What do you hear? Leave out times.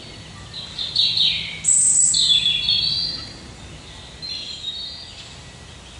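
Songbirds singing.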